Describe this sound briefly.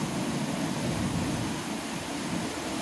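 Steady rushing noise of the flooded Bagmati River in spate, muddy floodwater churning and pouring over a weir.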